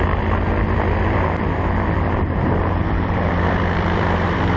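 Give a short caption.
Autogyro's engine and pusher propeller running steadily.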